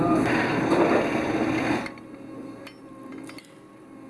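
A steady machinery hum with background noise cuts off abruptly about two seconds in. It is followed by a few light metallic clinks of a hand tool on the valve rod's packing gland nuts as the gland is worked down on fresh packing.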